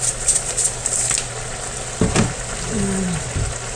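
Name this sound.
seasoning shaker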